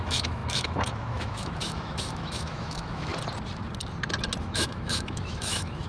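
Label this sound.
ratchet wrench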